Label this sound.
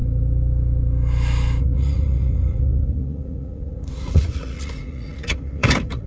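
car engine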